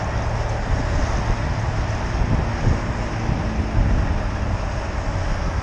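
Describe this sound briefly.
Wind rushing over a bicycle-mounted camera's microphone while riding, with road traffic passing on the highway alongside.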